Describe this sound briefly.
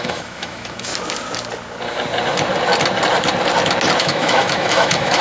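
Juki sewing machine stitching through grosgrain ribbon and silpoly tarp fabric, sewing the triple-stitched end of a box-stitched tie-out.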